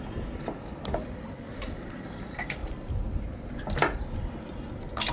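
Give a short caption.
Metal hand tool clicking and clinking on the bolts of a yacht's anchor windlass as they are unscrewed: irregular sharp metallic clicks.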